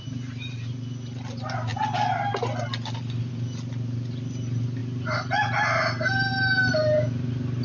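A rooster crowing faintly twice: a shorter crow about one and a half seconds in, then a longer one about five and a half seconds in that drops in pitch at the end. A steady low hum runs underneath.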